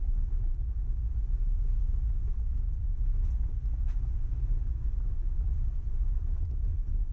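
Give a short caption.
4x4 driving up a rough gravel road: a steady low rumble of engine and tyres, with wind buffeting the microphone. A faint engine hum surfaces now and then.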